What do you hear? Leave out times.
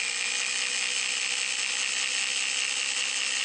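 Electric countertop blender switched on.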